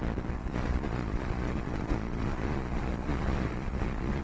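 Riding noise on an Aprilia Tuareg 660 at road speed: a steady wind rush buffeting the microphone, with the bike's parallel-twin engine and tyres running beneath it.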